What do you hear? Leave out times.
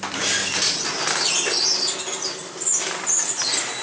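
A Westinghouse hydraulic elevator, modernized by Long, stopping at a floor.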